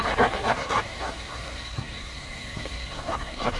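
German shorthaired pointer panting fast, about five breaths a second, while playing fetch; the panting eases off about a second in and picks up again near the end.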